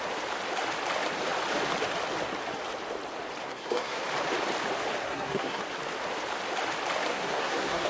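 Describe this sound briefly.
Water splashing and lapping, a steady wash that swells and ebbs.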